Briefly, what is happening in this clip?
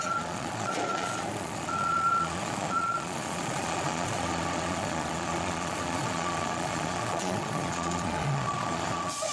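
Heavy truck engines running steadily while backup alarms beep.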